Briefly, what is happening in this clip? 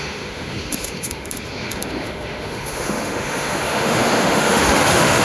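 Small waves of a calm sea washing onto a sandy beach.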